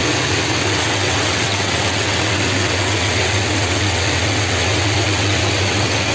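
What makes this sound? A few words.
hum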